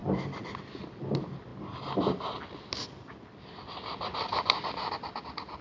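Graphite pencil sketching on paper: quick, repeated scratchy strokes, densest in the second half.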